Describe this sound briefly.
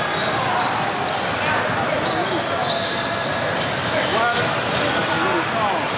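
Crowd chatter in a large echoing hall, with basketballs bouncing on a wooden court and short high-pitched sneaker squeaks now and then.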